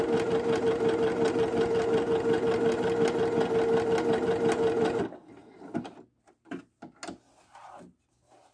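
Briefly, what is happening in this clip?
Viking Jade 20 sewing machine stitching a zigzag seam at steady speed: a steady motor hum with rapid, evenly spaced needle strokes.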